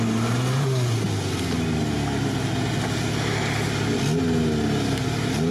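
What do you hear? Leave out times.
Suzuki Samurai 4x4's engine working in deep swamp mud.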